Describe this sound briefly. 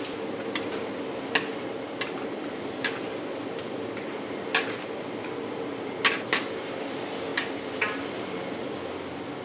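Metal spatula stirring diced onions in a large aluminium wok, clanking and scraping against the pan about a dozen times at an irregular pace, over a steady background hum.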